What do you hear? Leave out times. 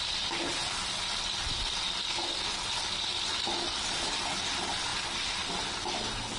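Wet chili-and-tomato sambal paste sizzling steadily in oil in an aluminium wok as it is sautéed, with a metal spatula scraping and knocking against the wok now and then.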